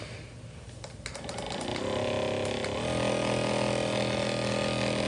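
FitRx Pro percussion massage gun with its flat-head attachment, switched on about two seconds in. Its motor runs with a steady hum that changes tone and grows fuller about a second later. A few light clicks come just before it starts.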